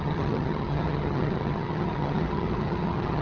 Monastiraki Station Athens, Greece - (535) Metro ride from Monastiraki to Ethniki Amyna
Binaural recording of a metro ride with line M3 from Monastiraki to Ethniki Amyna. It is pretty long with very regular periods between the stations.
Recorded with Soundmann OKM + Sony D100
10 March 2019, 16:35